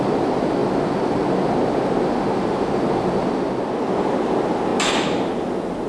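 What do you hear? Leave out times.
Emerson Heat Fan ceiling fans running, a steady whoosh of moving air from the blades over a light motor hum.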